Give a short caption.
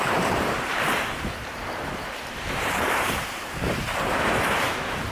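Surf washing onto a sandy beach, the hiss swelling and fading several times, with wind buffeting the microphone.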